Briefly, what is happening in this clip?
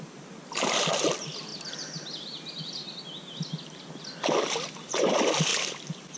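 A hooked pike thrashing at the water surface beside the boat, splashing in three bursts.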